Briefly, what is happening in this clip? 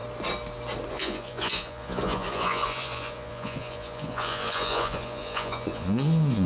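Mukbang eating sounds: chopsticks clicking against plates a few times and noisy mouth sounds of pork back ribs being eaten off the bone.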